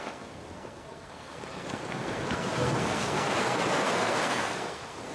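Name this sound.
river rapids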